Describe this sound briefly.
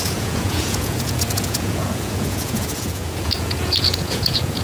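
Toothbrush bristles scrubbing the metal can of a small brushed DC motor, a soft scratching.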